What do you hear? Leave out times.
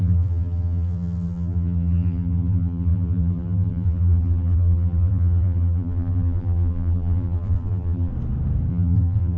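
Car driving along a road, heard from inside: a steady low engine and road rumble whose pitch shifts a few times.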